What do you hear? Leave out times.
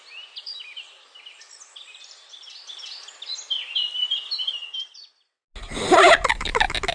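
Small birds chirping.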